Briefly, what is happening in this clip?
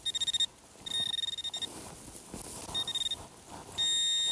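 Handheld metal-detecting pinpointer probe beeping over a buried metal target.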